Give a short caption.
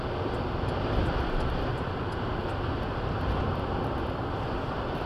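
Steady road and wind noise heard inside a vehicle cabin cruising at highway speed, with a low rumble from the tyres and drivetrain.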